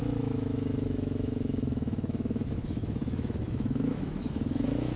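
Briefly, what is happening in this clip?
Yamaha Raptor 660 ATV's single-cylinder four-stroke engine running under load, with the pitch rising and falling several times as the rider works the throttle and gears.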